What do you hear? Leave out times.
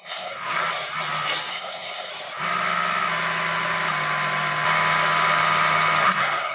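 Proxxon PD 250/e mini lathe running while a boring bar cuts a pocket in a 42CrMo4 steel disc: a steady motor whine with cutting noise. There are a few brief dropouts, and the tone changes abruptly several times.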